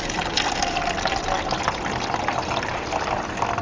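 A faint, steady stream of liquid trickling into a cup: a man urinating into a cup.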